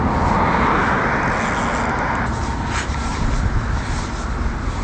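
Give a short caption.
Road traffic passing on the bridge, the tyre noise of cars swelling and fading.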